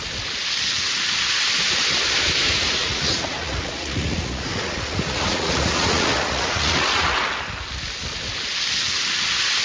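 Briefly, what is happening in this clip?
Sea waves breaking and washing up the beach in repeated swells, with gusty wind buffeting the microphone.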